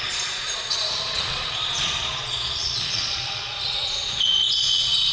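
Basketball game on a hardwood court: the ball bouncing and sneakers squeaking on the floor, echoing in a large hall. A sharp, high squeak comes about three-quarters of the way in.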